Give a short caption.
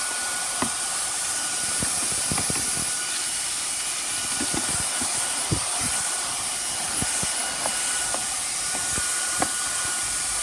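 Cordless handheld vacuum cleaner with a brush attachment running steadily with a faint high whine, while the nozzle sucks up dust and debris from the plastic console and cup holders with scattered ticks and knocks.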